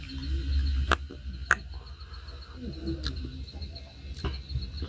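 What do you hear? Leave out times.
Steady, rapidly pulsing high chirp of a night-time animal chorus, with several sharp clicks scattered through it.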